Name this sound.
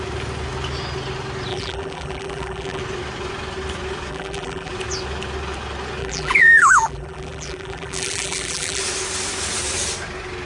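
oriole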